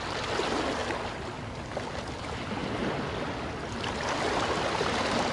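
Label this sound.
rushing noise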